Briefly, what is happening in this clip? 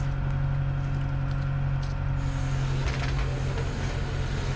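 A fishing boat's engine running steadily.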